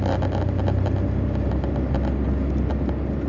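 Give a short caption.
Detroit Diesel Series 60 inline-six diesel of a 2002 MCI D4000 coach running with the bus under way, heard from on board.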